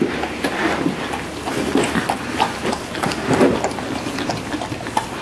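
A dog licking ice cream out of a small cup, a run of quick, irregular wet licks and smacks.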